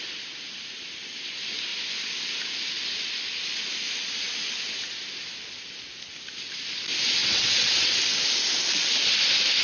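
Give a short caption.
Small waves washing onto a sandy beach.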